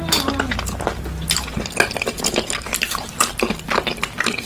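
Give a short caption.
Close-miked eating sounds: chewing and biting, with spoon and fork clicking and clinking on plates and bowls.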